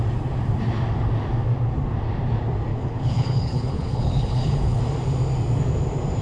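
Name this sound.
train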